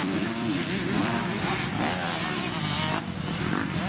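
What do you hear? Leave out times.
2014 TM 250 two-stroke motocross bike engine revving hard and dropping back over and over as it is ridden around the track, its pitch rising and falling with each burst of throttle.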